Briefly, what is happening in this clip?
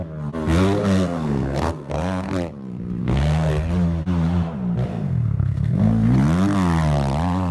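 Pit bike engine revving hard.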